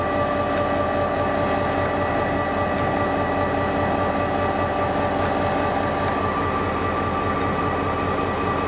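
KiwiRail DFT-class diesel-electric locomotive running slowly past a platform, a loud steady mechanical noise with several steady whining tones held over it.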